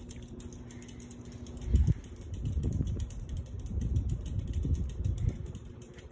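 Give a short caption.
A 1996 Hampton Bay Carousel ceiling fan running at high speed.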